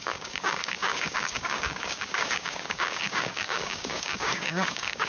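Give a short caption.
A horse walking along a leaf-littered woodland trail: hooves crunching dry leaves and twigs in an irregular crackle.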